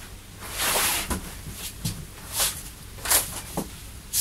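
A handful of short, faint scratching strokes of crayon on paper, irregularly spaced, as colour is scribbled in.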